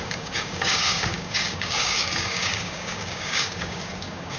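Chocolate sprinkles rustling and scraping in a stainless steel tray as a rum ball is rolled through them with gloved hands, in short soft bursts.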